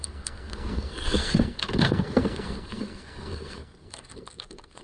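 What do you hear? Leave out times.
Gear being handled in a plastic fishing kayak: scattered clicks and light knocks.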